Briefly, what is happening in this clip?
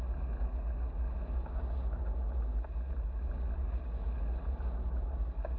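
Steady low rumble of wind buffeting a bicycle-mounted action camera's microphone while riding, with occasional small clicks.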